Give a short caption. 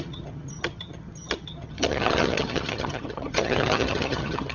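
Gasoline push mower's small engine running steadily, with a rushing noise over it that swells and drops away several times.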